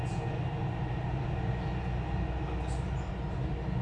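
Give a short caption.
Dubai Metro train running along elevated track, heard from inside the carriage: a steady low rumble with a constant hum and faint whine from the drive.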